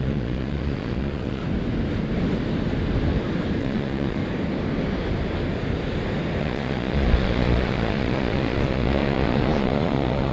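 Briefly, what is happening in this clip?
Steady rush of ocean water and small surf, with wind buffeting the microphone.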